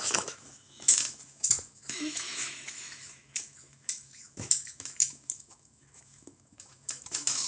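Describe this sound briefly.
A large raw apple being bitten and chewed right at the microphone.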